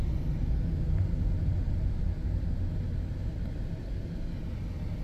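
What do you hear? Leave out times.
Steady low rumble of a moving vehicle.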